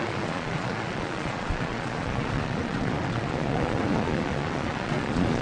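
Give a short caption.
Steady rain falling on a deck, leaves and pavement.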